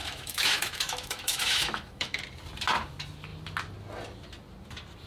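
Steel micro ATX computer case being flipped over and set down: metal rattling and clattering for about two seconds, then a few separate sharp knocks.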